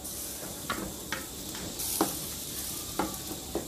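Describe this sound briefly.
A cooking spoon scraping and knocking inside an aluminium pressure cooker in a few faint, irregular strokes, with a faint sizzle under it. The spice paste of garlic, ginger, chilli, turmeric and tomato is being stir-fried in oil with a little water.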